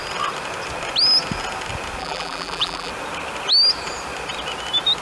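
Sheepdog handler's whistle: four short high whistled commands, each sweeping quickly upward and then held briefly, repeated every second or so to the working collie.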